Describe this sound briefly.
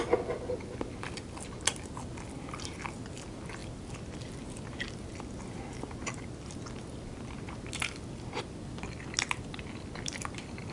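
Close-miked eating sounds of a man chewing and biting through a meal of curry rice and kimchi: wet chewing with scattered small clicks and crunches.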